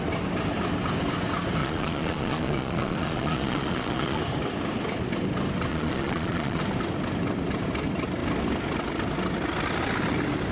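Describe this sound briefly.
Diesel locomotive's engine running steadily under load as it hauls the train, heard from an open coach window, over the steady run of the coach wheels on the rails.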